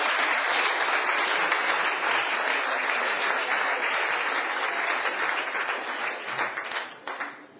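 Audience applauding. The applause starts to fade about six and a half seconds in and dies away to a few last scattered claps.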